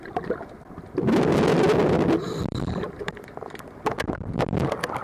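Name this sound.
water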